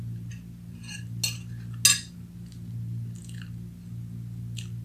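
Spoon and fingers clinking lightly against a plate during a meal, with two sharper clicks about one and a half and two seconds in, faint chewing, and a steady low hum underneath.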